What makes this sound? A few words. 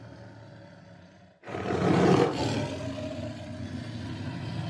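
tiger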